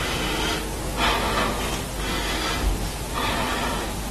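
A woman breathing audibly, with soft, slow breaths in and out, several in a row, while she holds a one-legged yoga balance pose.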